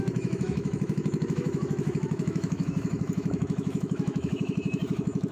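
Engine of a motorized outrigger boat (bangka) running under way, a loud, rapid, even pulsing beat.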